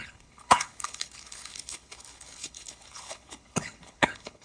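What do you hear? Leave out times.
A person coughing and clearing their throat with a mouthful of food.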